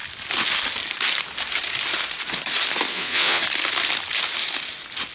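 Footsteps crunching through dry leaves and brittle twigs on a forest floor, in irregular crackly crunches.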